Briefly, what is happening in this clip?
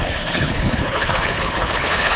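Losi Night Crawler RC rock crawler driving over boulders: its electric motor and geared drivetrain whine, the pitch rising and falling with the throttle, over the scrape and knock of the tyres and chassis on rock.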